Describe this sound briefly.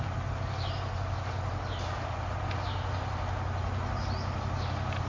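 A bird calling over and over.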